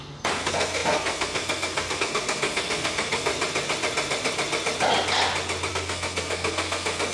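Starter cranking a Mazda CX-5's petrol engine with an even pulse of about five beats a second, turning it over without it catching: a no-start, even with petrol freshly added to the empty tank.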